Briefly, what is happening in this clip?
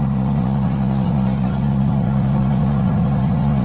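Ferrari LAFerrari's 6.3-litre V12 idling high and steady, the fast idle of a cold start.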